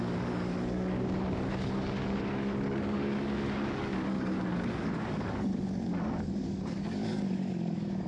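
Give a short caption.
Homemade go-kart's engine running as it is driven, heard from the driver's seat, its pitch rising and falling slowly as it speeds up and eases off.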